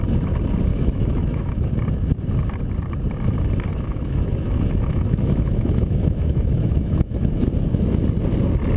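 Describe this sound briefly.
Airflow buffeting the microphone of a camera mounted on a hang glider in flight: a loud, steady low rumble of wind noise.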